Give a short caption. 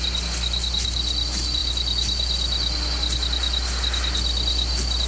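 Crickets chirping steadily in quick, even pulses, with a low steady hum underneath.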